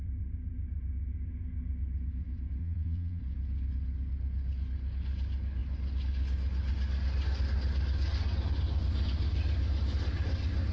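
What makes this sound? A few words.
freight train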